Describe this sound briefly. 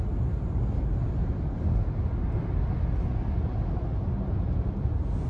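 Steady road and tyre noise with engine drone, heard from inside a car's cabin while cruising on a motorway.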